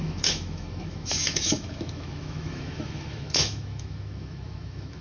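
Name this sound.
desoldering pump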